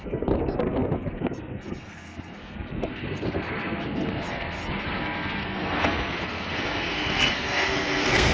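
Engine drone of an Avro Lancaster bomber's four Merlin piston engines together with a jet flying in formation, growing steadily louder as the pair approach. It is loudest near the end.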